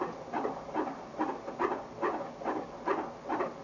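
Fetal heartbeat through a Doppler fetal heart monitor's speaker, beating steadily at about two and a half beats a second. Nice and strong and regular: a healthy fetal heart rate.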